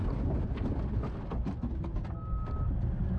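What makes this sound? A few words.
reversing alarm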